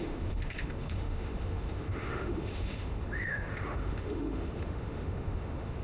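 Cats chewing dry kibble, with a few crisp crunches about half a second in, while birds call outside: one short chirp in the middle and a couple more near the end, over a steady low rumble.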